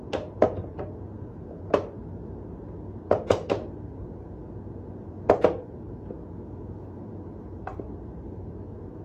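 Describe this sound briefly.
Sharp wooden clacks and knocks from a wooden whack-a-mole cat toy as a cat paws at its levers and the pop-up mouse.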